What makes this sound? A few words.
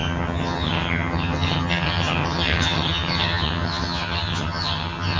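birds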